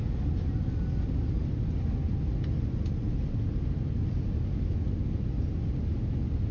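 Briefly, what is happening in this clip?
Jet airliner cabin noise.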